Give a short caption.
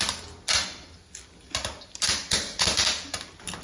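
Popcorn kernels popping in a covered aluminium kadhai on a gas stove.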